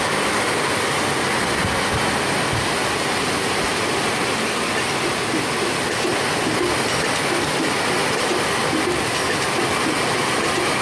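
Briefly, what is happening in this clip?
Heavy rain pouring down in strong, gusting wind: a steady rushing hiss.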